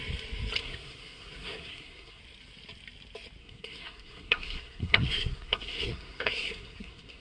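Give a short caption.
A spoon stirring and scraping through frying mutton in a cooking pot, over a steady sizzle, with scattered sharp clicks of the spoon against the pot.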